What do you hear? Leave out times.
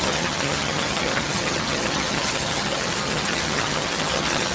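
Recorded steady rain: a dense, even hiss with many small drop ticks scattered through it, and a steady tone held underneath.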